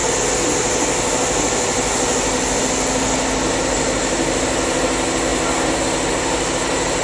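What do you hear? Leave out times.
Steady machine hum with a constant noisy background and a few steady tones, unchanging throughout.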